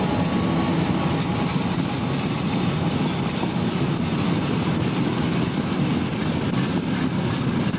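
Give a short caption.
Pair of ST44 (M62) diesel locomotives, with two-stroke V12 14D40 engines, working a heavy freight train: a steady engine drone with wheel noise.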